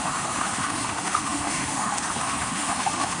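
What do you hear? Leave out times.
Stream water rushing over rocks: a steady, unbroken rush with no pauses or changes.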